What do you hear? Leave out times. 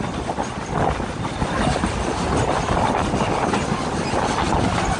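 Puffing Billy narrow-gauge train carriage running along the track: a steady rumble and rattle of wheels on the rails.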